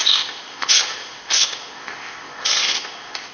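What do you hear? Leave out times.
Hand ratchet tightening the awning's holding-bracket fastener.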